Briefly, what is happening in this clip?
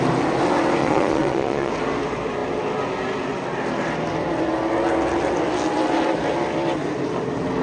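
Super late model stock cars' V8 engines racing on a short oval track. Their pitch rises and falls in repeating waves as the cars accelerate down the straights and lift for the turns, getting louder and softer as they pass.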